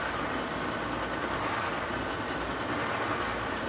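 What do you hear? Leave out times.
Boat outboard motor idling steadily.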